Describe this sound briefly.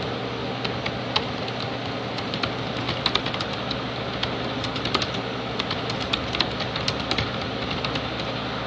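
Fast typing on a computer keyboard.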